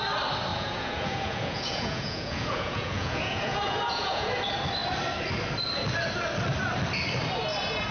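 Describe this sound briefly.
Basketball game on a hardwood gym floor: the ball bouncing, sneakers squeaking in many short high chirps, and players calling out, all echoing in the large hall.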